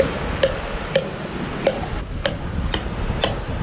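Mini cleaver chopping through a channel catfish's tough rib bones on a wooden cutting board: eight sharp chops, about two a second.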